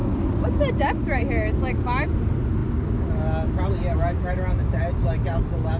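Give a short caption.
Boat motor running steadily under way, a continuous low rumble mixed with wind and water noise. A few short stretches of indistinct voices come through it.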